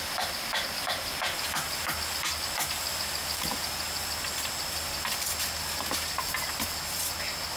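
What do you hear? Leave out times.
Repeated sharp strikes of a hand tool digging into the soil.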